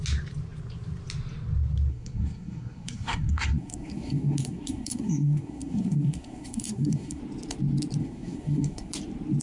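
Fingernails picking and snapping thin excess edges off a cured epoxy resin tray: an irregular scatter of small sharp clicks and scratches, with the tray being handled.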